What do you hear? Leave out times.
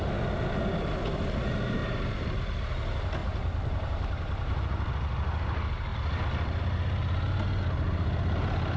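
Motorcycle engine running under way with steady wind noise.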